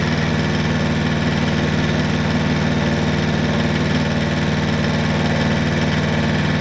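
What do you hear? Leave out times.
Compact loader tractor's engine running steadily as it drives along, a constant drone at an unchanging pitch.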